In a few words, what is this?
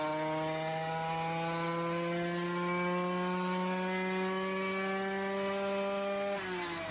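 moped engine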